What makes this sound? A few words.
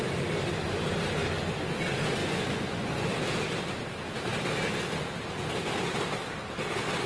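freight train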